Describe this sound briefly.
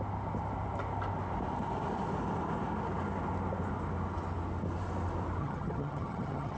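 City street ambience: a steady hum of road traffic, with a couple of brief knocks.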